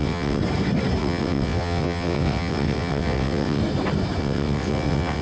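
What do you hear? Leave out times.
Wind buffeting the microphone and road rumble from a motorcycle riding at speed, a steady, rough low roar with a faint engine note underneath.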